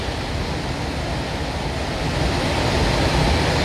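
Steady rushing background noise with no distinct events, swelling slightly in the second half.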